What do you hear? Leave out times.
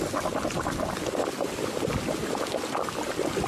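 Fish curry boiling hard in a large open pot, a steady run of bubbling and popping as the liquid reduces and thickens.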